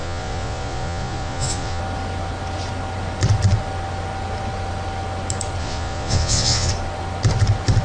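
Computer keyboard keystrokes and mouse clicks as a number is typed into a software form: scattered single clicks, then a quick run of several keystrokes in the second half, over a steady low electrical hum.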